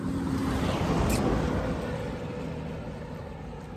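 A road vehicle passing close by: its noise swells to a peak about a second in and then slowly fades away.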